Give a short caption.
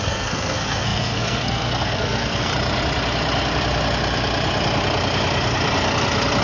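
John Deere 5405's three-cylinder common-rail diesel engine running under load while the tractor drags a cultivator through wet mud.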